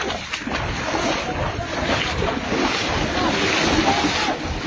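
Floodwater rushing by as a steady, noisy wash of water.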